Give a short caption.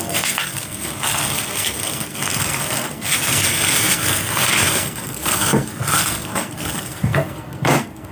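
Plastic packaging being unwrapped by hand: black bubble wrap and clear plastic film crinkling and rustling, with irregular crackles and a few sharp snaps.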